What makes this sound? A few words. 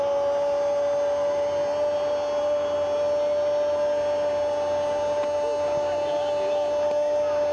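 commentator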